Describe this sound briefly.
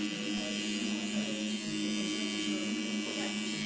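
Electric tattoo machine buzzing steadily at an even pitch while tattooing the back of a neck.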